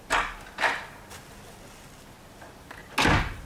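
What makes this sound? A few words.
door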